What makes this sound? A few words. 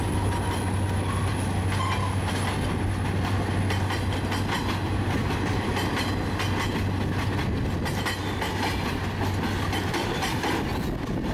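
freight train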